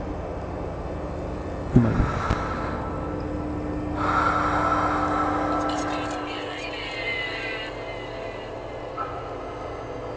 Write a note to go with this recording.
At the krypta of Galeria Podzemka. you can find more informations here: soundmap Chisinau - topographic field recordings, sound art installations and social ambiences